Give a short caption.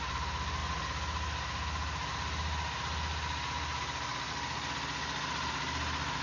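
Kawasaki Ninja 400's parallel-twin engine idling steadily.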